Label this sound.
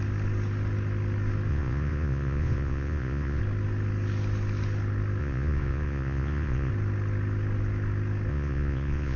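motor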